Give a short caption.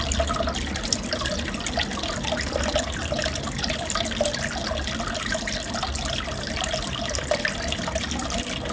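Aquarium water running and trickling steadily, full of small splashes and crackles, over a low hum.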